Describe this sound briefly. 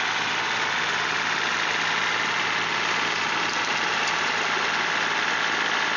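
John Deere 790 compact tractor's three-cylinder diesel engine running steadily under work.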